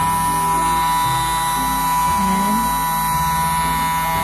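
Battery-powered ear wax vacuum cleaner's small suction motor running with a steady, high-pitched whine.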